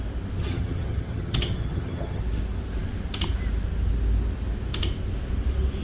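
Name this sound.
computer mouse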